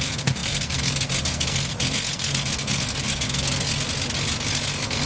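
Nieuport 24's original rotary engine running steadily, propeller turning, with a rapid crackling exhaust over a steady low drone.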